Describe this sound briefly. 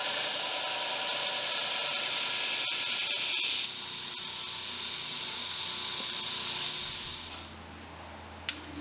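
Belt grinder running with steel held against the belt, a harsh grinding hiss that swells each time the piece is pressed on, in several passes.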